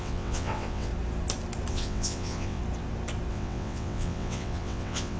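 Small, irregular crackles and clicks of cooked shrimp shells being peeled apart by hand, along with chewing.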